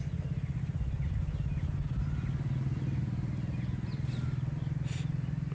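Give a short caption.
An engine running steadily, a low pulsing drone, with faint small clicks and rustles as a camera bag is handled.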